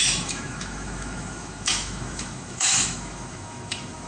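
Metal fork and spoon clinking against a plate while eating: three sharp clinks with a faint ring, the first just after the start, a softer one just under two seconds in, and a loud one near three seconds in.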